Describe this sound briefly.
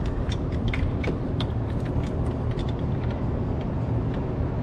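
Hand ratchet clicking in short, irregular runs while tightening the 10 mm bolts of a thermostat housing, with a few louder metal clinks of the tool against the bolts and housing.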